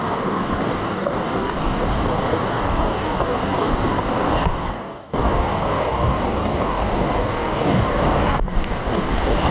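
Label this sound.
stream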